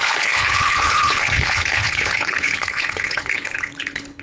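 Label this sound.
crowd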